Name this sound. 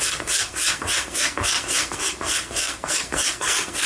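paintbrush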